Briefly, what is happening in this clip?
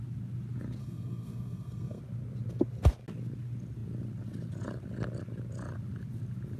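Kitten purring close to the microphone, a steady low rumble.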